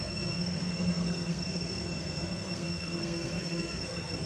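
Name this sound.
engine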